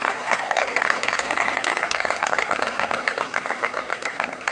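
Crowd applauding: dense clapping from many hands that thins out and fades toward the end.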